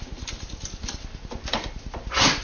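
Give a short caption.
Hand tools and metal parts clinking and knocking on a car engine during disassembly.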